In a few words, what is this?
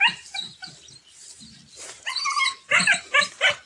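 dog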